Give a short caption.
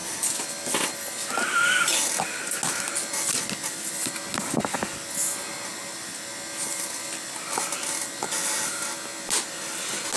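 Plastic DVD cases being handled and pulled out of a box: irregular clicks, taps and clatters, with a faint steady hum underneath.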